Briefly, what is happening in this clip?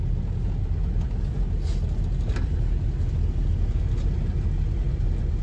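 A motor vehicle driving along a road: a steady low rumble of engine and road noise.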